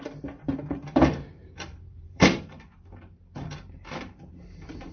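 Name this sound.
plastic cover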